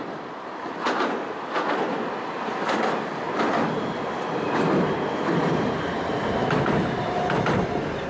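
Echizen Railway Ki-bo low-floor tram running past, its wheels clicking over rail joints, often in close pairs, over a steady rolling rumble.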